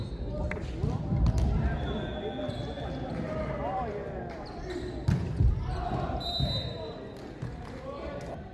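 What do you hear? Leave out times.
The sound of an indoor volleyball match in a large, echoing hall: players' and spectators' voices calling, with the sharp smacks of the ball being struck and short high squeaks.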